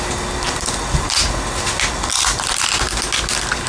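Steamed swimming crab's shell cracking and crackling as its top shell is pried off by hand: a few short crackles, a quick cluster about two and a half seconds in and another near the end.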